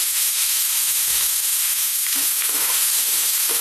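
Diced raw potatoes sizzling as they land in hot groundnut oil with onion, garlic and ginger in a frying pan, then stirred with a wooden spatula: a steady hiss with small clicks and, in the second half, scraping.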